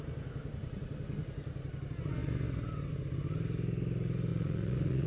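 Suzuki SV650S motorcycle's V-twin engine with a modified exhaust, running at low revs with an uneven, lumpy beat. About three and a half seconds in it turns steadier and louder as the bike pulls away through a turn.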